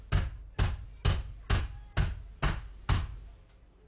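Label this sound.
soap mold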